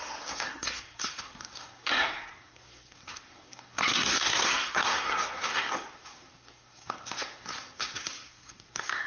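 A tarot deck being shuffled and handled: papery rustles and riffles, with a longer, louder burst of shuffling about three and a half seconds in.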